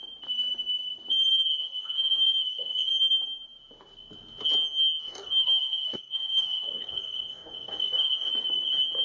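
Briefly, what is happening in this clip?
Several interconnected Kidde/Firex smoke alarms sounding together in full alarm, their high-pitched tones overlapping into one near-continuous shrill tone: a false alarm, with no fire. A few knocks sound under it.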